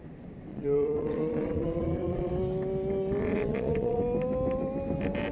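Gravity-ride cart rolling on its track over a low rumble, its wheels setting up a steady whine that starts about a second in and climbs slowly in pitch.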